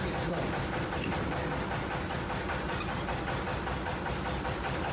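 A steady mechanical running noise like an engine idling, along with the scraping of a large hoof knife paring the horn of a donkey's hoof.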